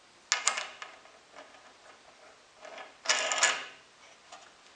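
Small wooden handle parts clicking and knocking as they are handled and fitted onto a threaded bolt: a short clatter about half a second in and a louder one a little past three seconds.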